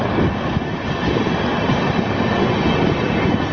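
Passenger train's coaches rolling past close by: a steady low rumble of wheels on the rails with a rapid, irregular clatter.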